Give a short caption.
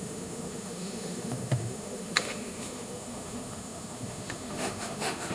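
A large swarm of honeybees buzzing steadily around a hive box, a low even hum.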